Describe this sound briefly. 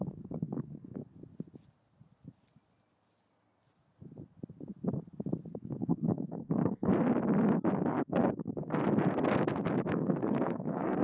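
Wind gusting over the microphone and rustling the grass around it: a couple of short gusts after a quiet start.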